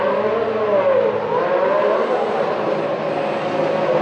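Ferrari SF71H's 1.6-litre turbocharged V6 hybrid Formula 1 engine running at low revs, its pitch wavering up and down in the first half and then holding steadier.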